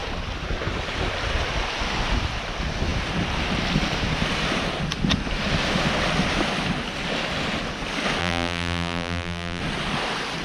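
Strong sea waves washing in, with wind rumbling on the microphone.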